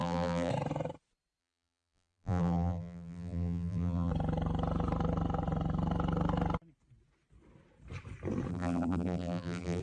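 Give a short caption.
Big cats roaring.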